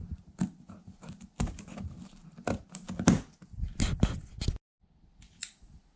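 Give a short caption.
A large cardboard shipping box being cut open by hand: the plastic packing strap snipped with cutters and the cardboard slit with a utility knife. Irregular clicks, knocks and scraping with bursts of cardboard rustling.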